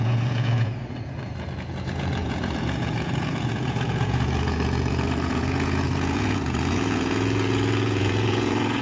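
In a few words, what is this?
monster truck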